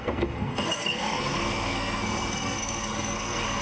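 Cordless drill spinning up with a short rising whine under a second in, then running steadily as it bores through a mounting pad's hole into the fiberglass canopy roof to mark the hole pattern.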